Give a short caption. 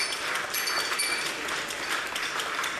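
Audience applauding: dense clapping throughout.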